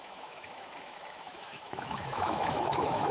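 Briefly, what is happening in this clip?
Scuba diver breathing through a regulator underwater.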